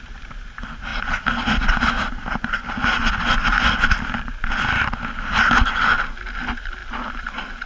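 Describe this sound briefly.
A car driving fast on a snowy road.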